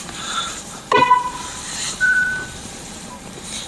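Two short beeping tones. About a second in a loud, sharp tone rings on briefly, and about two seconds in a higher, steady tone lasts about half a second. Two faint short blips follow near the end.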